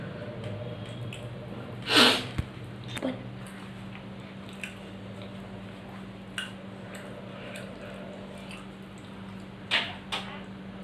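Eating rice by hand from a ceramic plate: soft mixing and chewing sounds, with a few sharp clicks and scrapes against the plate, the loudest about one and a half seconds in. A low steady hum runs underneath.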